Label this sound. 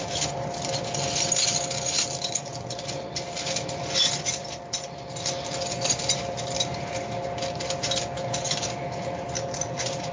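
metal tools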